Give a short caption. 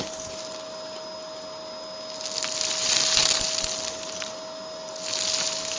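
Shark Navigator vacuum switched on, its motor spinning up into a steady whine.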